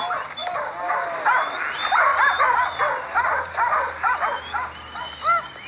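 Dog barking and yelping, quick barks coming thick and fast, busiest about two seconds in and thinning near the end.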